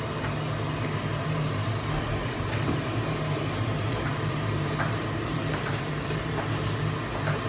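Steady low mechanical hum with a few faint light taps, as chicken drumsticks are set down on a metal grill rack.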